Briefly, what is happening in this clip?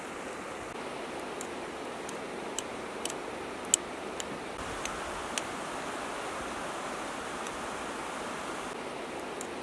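Steady rushing of a river flowing over stones.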